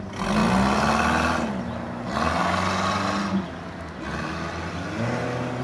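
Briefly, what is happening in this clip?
A station wagon's engine accelerating away down a street, its pitch rising and dropping several times as it goes through the gears, with road noise.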